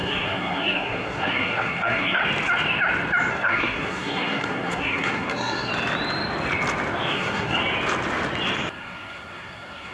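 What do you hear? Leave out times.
Wild turkey calling.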